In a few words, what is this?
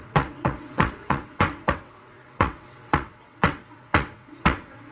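soap mold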